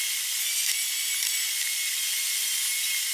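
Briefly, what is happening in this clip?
Car driving noise recorded inside the cabin and played back many times faster, so road and engine noise turn into a steady high hiss with thin whining tones.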